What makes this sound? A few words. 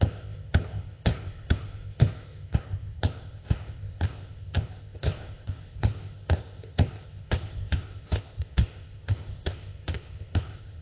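basketball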